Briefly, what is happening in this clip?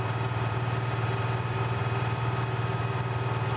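The 1988 Ford L9000's Cummins N14 diesel engine runs steadily at an even, idle-like speed, with a steady high-pitched whine over it, while it powers the truck's hydraulic boom as it is raised and extended.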